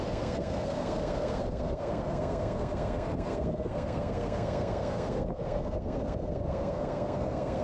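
Whitewater rapids rushing steadily around a slalom kayak, with wind buffeting the camera microphone.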